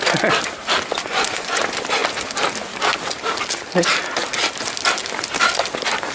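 Hurried footsteps and a golden retriever's claws clicking irregularly on asphalt as the excited dog pulls along on its leash. The dog gives a couple of short vocal sounds, one near the start and one about four seconds in.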